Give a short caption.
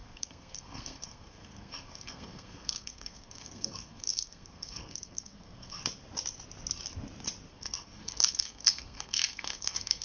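Clear plastic shrink wrap being torn and peeled off a deck of playing cards: scattered crinkling and tearing.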